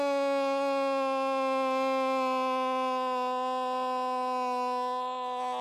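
Male football commentator's goal call: one long drawn-out "gol" shout held on a single steady pitch for about six seconds, started on a fresh breath after a brief gap. It marks a goal just scored.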